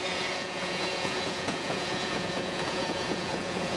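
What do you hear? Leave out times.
Freight cars of a CSX freight train passing close by: a steady clatter and rumble of steel wheels on the rails, with brake shoes squealing as the train slows under braking. The noise swells and eases a few times.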